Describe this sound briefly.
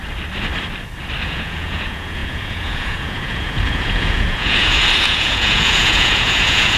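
Wind rushing past a moving car's open window, with road noise underneath.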